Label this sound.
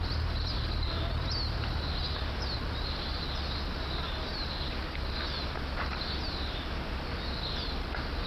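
chirping animals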